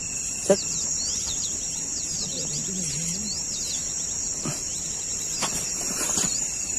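A steady high-pitched chorus of night insects, with many short high chirps over it and a few sharp clicks.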